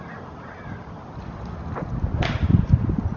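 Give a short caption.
Outdoor ambience at a golf driving range: a gusty low rumble on the microphone, with a few sharp clicks of golf balls being struck.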